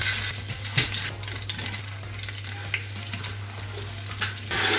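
Hot goose fat sizzling and spitting in a glass dish as raw potatoes are set into it, with a sharp knock about a second in and a louder burst of sizzling near the end.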